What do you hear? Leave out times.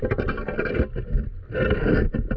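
Muffled underwater noise picked up by a camera beneath the surface.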